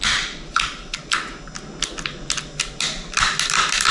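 Small sharp clicks from a CZ P09 pistol frame's parts as the freshly reinstalled manual safety is pushed home and worked by hand: a few scattered clicks at first, then a quicker run of them near the end.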